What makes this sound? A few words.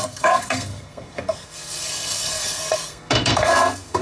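spatula stirring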